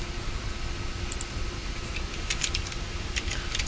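Computer keyboard typing in short runs of keystrokes, with a steady low hum underneath.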